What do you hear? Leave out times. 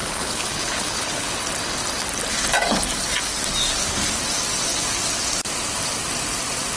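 Malasada yeast dough deep-frying in a saucepan of oil at about 160 °C: a steady sizzle with a few brief, louder pops.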